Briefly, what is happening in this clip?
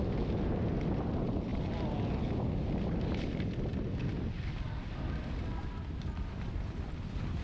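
Wind buffeting the microphone of a pole-held camera while skiing downhill.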